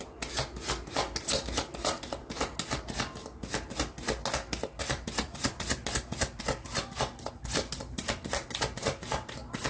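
Tarot deck being shuffled by hand: quick, even card clicks, about five a second.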